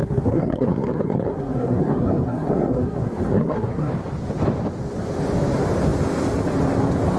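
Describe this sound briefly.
Passenger boat under way at sea: a steady engine drone under rushing water from the hull's wash, with wind buffeting the microphone.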